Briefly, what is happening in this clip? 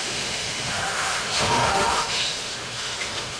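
Water running from a sink tap, rinsing leftover soaked barley seed out of a plastic bucket into a perforated drain bucket, splashing and sloshing.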